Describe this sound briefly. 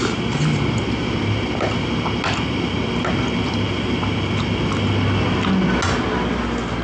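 Close-up eating sounds of spaghetti being forked up, slurped and chewed.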